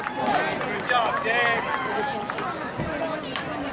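Indistinct chatter of many overlapping voices from a crowd of spectators and athletes at a track meet, with no single clear speaker. There is a dull thump about three seconds in.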